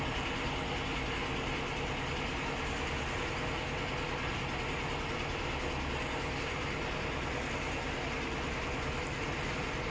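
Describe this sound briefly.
Paddle steamer under way: a steady engine drone with a constant hum and low rumble, over the rush of water along the hull.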